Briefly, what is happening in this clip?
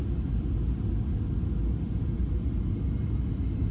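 Steady cabin noise heard from a window seat of a Boeing 737-800 on approach: a constant low rumble of its CFM56 engines and the airflow over the fuselage.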